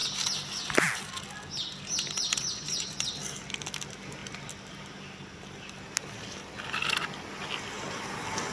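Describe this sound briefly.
Gravel, grit and soil being scraped up and handled by hand: scattered small clicks and gritty scrapes of pebbles, some dropping onto a plastic toy trailer, over a steady low hum.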